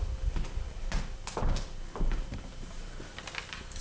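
Handling noise on a laptop's own microphone as the laptop is moved and set down: several sharp knocks and bumps over a low rumble.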